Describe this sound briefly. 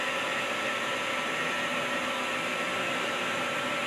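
CNC lathe running: a steady whirring hum with a few constant tones and no distinct knocks.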